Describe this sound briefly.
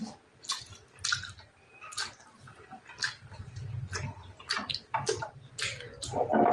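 A person chewing a mouthful of food close to the microphone, with many short wet smacks and squelching mouth sounds.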